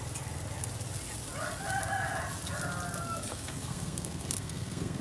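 A rooster crows once, starting about one and a half seconds in and lasting under two seconds. Underneath is a steady low hum with scattered faint clicks.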